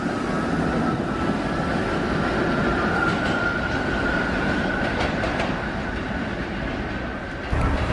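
R68-series New York City Subway train pulling out and moving away, with wheel and rail noise and a motor whine that rises a little in pitch as it picks up speed. About a second before the end the sound cuts to a louder, deeper steady hum.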